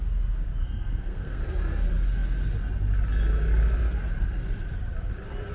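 Steady low rumble of street ambience, with road traffic in the distance.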